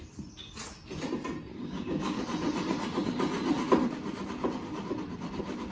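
Hand sawing with a flush-cut dowel saw, whose teeth have no set, rasping through the wooden dowel pins in a window sash joint to trim them flush. The strokes start about a second in, and there is a sharp knock near four seconds.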